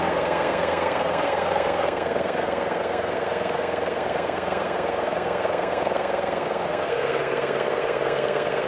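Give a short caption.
A steady engine or machine running.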